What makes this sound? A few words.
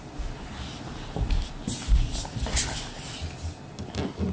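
dog and person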